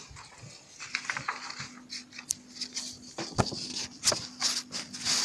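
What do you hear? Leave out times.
Light rustling and scattered small clicks of paper and phone handling, with a faint steady hum underneath.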